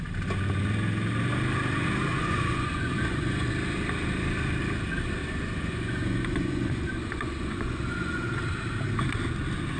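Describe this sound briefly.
Motorcycle engine heard from the bike itself while riding slowly, with a steady rush of noise.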